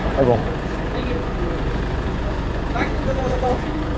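A vehicle engine idling with a steady low rumble, with people's voices over it, including a short exclamation at the start.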